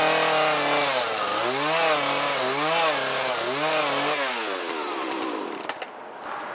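Husqvarna two-stroke chainsaw running at high speed while cutting into a log. The engine pitch dips and climbs about three times, then drops away about four and a half seconds in.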